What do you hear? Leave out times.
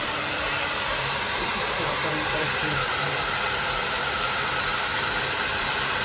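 Handheld hair dryer blowing steadily, drying a small dog's wet coat.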